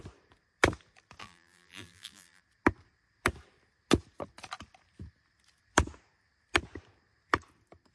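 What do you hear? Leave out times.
A carved wooden mallet beating on the spine of a knife, batoning it down through short birch logs to split them.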